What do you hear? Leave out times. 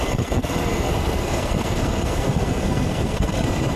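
A formation of OH-58 Kiowa helicopters in flight: a dense, steady rotor chop with a thin steady whine above it.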